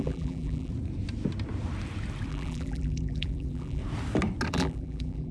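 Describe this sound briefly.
A hooked bass splashing at the surface beside a fishing kayak as it is brought to the landing net, over a steady low background rumble.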